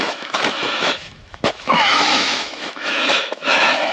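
Axe splitting firewood: one sharp strike on the wood about one and a half seconds in, with heavy, hissing breaths from the effort around the swings.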